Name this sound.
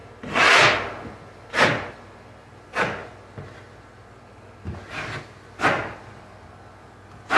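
taping knife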